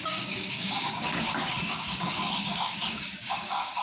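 Zoomer Chimp robotic toy monkey's small electric motors and gears whirring as it moves across a hardwood floor, with a fast, even ticking about five times a second.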